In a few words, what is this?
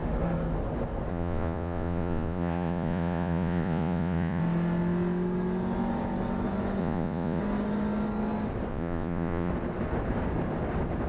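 race car engine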